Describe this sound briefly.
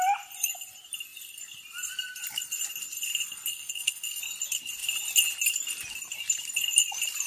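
Beagles giving tongue on a hare's trail: a few single yelps.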